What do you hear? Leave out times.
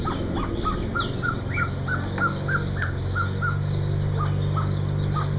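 Golden pheasant chicks peeping.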